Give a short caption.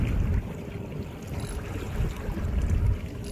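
Water washing against the side of a boat under way at trolling speed, with low, uneven rumbles.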